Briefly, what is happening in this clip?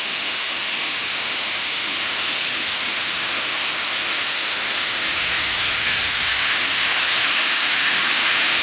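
TOMIX N-gauge model trains running on plastic track, a steady rolling hiss and whir.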